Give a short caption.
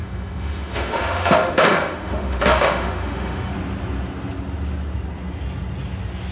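A utensil knocking and scraping against a large aluminium cooking pot as sugar and salt are stirred into the water.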